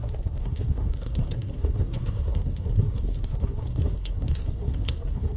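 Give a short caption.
Wood fire crackling: frequent small sharp pops and snaps scattered irregularly over a steady low rumble.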